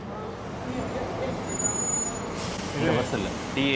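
A city bus pulling in close by, its engine and tyre noise swelling over the first few seconds. Voices come in near the end.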